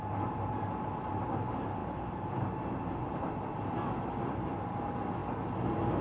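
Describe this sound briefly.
Kobe City Subway 6000-series electric train with Hitachi hybrid-SiC drive running along the line, heard from inside the car.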